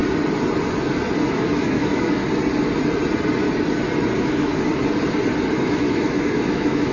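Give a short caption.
Commercial wok stove's gas burner roaring steadily at high heat, with a few faint steady hums above the roar.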